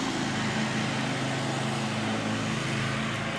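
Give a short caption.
A steady low engine hum, like a motor vehicle running, with a constant hiss over it.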